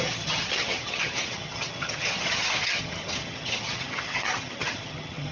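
Dry corn husks rustling and crackling as they are torn off the cobs and handled by hand, with a handful of sharp snaps among the rustle.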